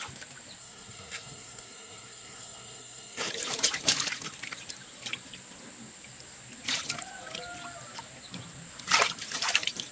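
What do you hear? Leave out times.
Water sloshing and splashing in short irregular bursts as an inflated tractor inner tube is pushed under and turned in a concrete tank of water, dunked to find a puncture.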